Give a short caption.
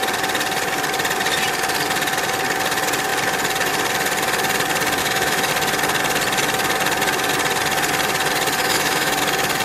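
Low, steady hiss with a faint, even hum-like tone and nothing else: background noise of the recording.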